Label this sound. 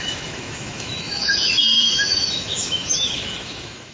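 bird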